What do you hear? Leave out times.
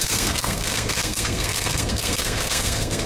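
Paper sticker sheets crinkling and rustling as they are handled, in a quick run of crackles.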